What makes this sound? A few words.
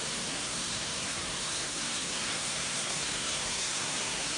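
pressure washer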